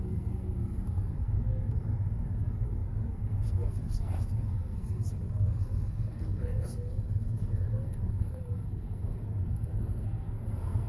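Car's engine and road noise heard from inside the cabin while driving, a steady low rumble.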